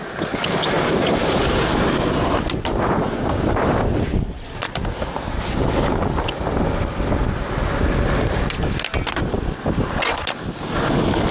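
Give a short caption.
Skateboard wheels rolling over rough pavement, with repeated sharp clacks of the deck popping and landing during flatground tricks.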